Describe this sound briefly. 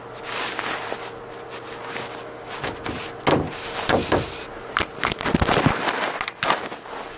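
A house cat scratching, pawing and rattling at a closed bathroom door to get out.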